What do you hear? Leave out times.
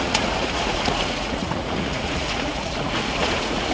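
Steady rushing outdoor noise, mostly wind on the microphone, with a few faint, short high ticks.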